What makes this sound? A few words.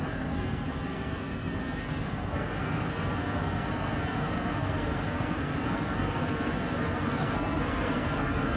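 diesel engine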